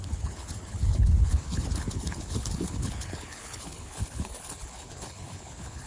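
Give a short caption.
Hoofbeats of a Missouri Fox Trotter gelding moving at a steady gait across a grass field, muffled thuds under a steady low rumble.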